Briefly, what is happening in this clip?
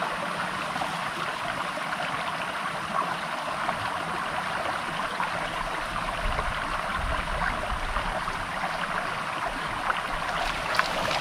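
A small stream running steadily, a constant even rush of water.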